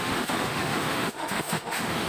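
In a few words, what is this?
air blow gun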